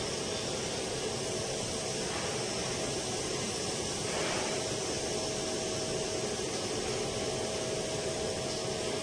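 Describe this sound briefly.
Steady hum and air rush of air-handling and ventilation machinery, with a faint steady whine running through it.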